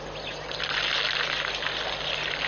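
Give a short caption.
Outdoor ambience: several birds chirping and calling at a low level, with a few brief, swelling rushes of noise coming and going.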